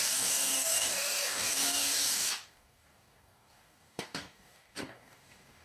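Power drill boring into pine, the motor whining steadily for about two and a half seconds with a brief dip in the middle, then stopping. A few sharp knocks follow about a second and a half later.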